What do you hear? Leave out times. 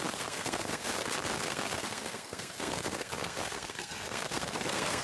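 Handling noise from a headset microphone as it is pulled off one wearer's head and passed to another.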